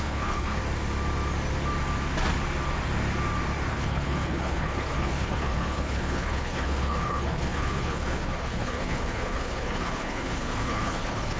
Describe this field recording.
Stereo recording of a service collecting glass garbage. Recorded with Rode NT4 on Sound Devices Mix-Pre6 II.